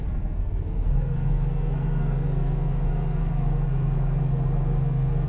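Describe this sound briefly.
Engine of a 1984 Toyota Sunrader, a Toyota 22R four-cylinder, pulling steadily uphill under load, heard from inside the cab.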